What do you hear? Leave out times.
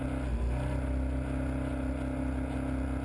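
The Celli hydroplane's Alfa Romeo Autodelta 2.5 V6, derived from the Montreal engine, running close up at low speed.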